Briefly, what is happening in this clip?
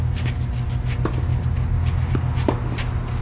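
Tennis rally: a few sharp racket-on-ball hits.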